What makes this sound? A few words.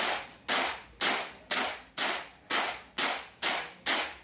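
winnowing basket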